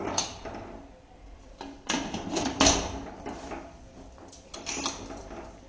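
Metal lid of a Prestige Deluxe pressure cooker being set on and locked shut: a series of clanks and scrapes, the loudest about two and a half seconds in.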